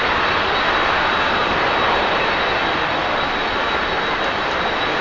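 Airbus A330-300 airliner's jet engines running as it rolls along a wet runway: a steady jet roar with a thin, high, even whine held on top.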